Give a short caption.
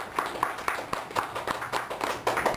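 Scattered hand clapping from a small group of people.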